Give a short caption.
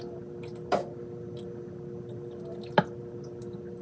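A chopstick tapping and clicking against glass canning jars of beans as it is worked down to release trapped air bubbles.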